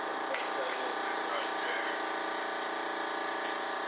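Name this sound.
rotary tool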